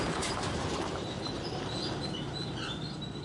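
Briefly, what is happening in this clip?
A vehicle driving past close by on a dirt road.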